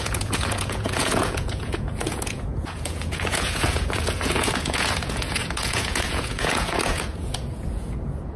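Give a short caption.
Plastic food bags crinkling and rustling as they are handled and packed into a plastic basket, coming in bursts with short lulls between.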